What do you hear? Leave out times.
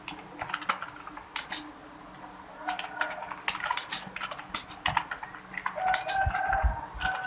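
Typing on a computer keyboard.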